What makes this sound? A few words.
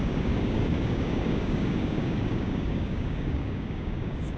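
wind noise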